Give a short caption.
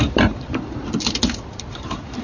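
Flat-blade screwdriver prying and scraping rotten wood off an old coffee grinder's wooden base: an irregular run of sharp clicks, scrapes and small cracks as pieces split away, with some metallic clinking.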